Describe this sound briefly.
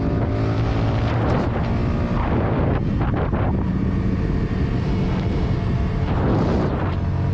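Yamaha XSR125's single-cylinder four-stroke engine on the move.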